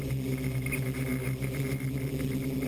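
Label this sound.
drone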